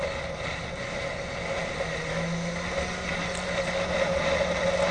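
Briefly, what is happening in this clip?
Snowmobile engine running steadily at trail speed, heard from on board the sled. It is a continuous drone that swells and eases a little as the throttle changes.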